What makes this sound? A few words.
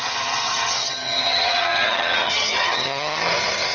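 cut-off saw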